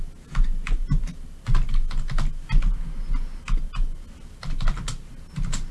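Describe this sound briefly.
Typing on a computer keyboard.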